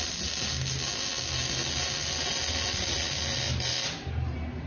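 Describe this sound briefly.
Electric arc welding on steel exhaust pipe.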